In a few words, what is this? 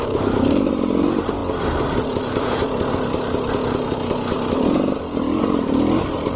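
motorcycle engine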